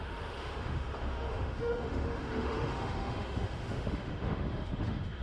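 Street traffic heard up close from a moving bicycle: bus and car engines running alongside, with heavy wind rumble on the microphone.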